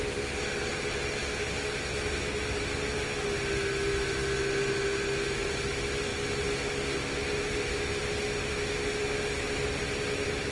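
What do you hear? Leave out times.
Motorboat engine running steadily under way on a river, its pitch rising and settling a little a few times, over the rush of water and air.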